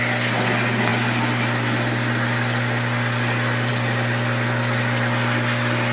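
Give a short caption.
Aquarium sponge filter bubbling steadily, over the steady low hum of the air pump that drives it.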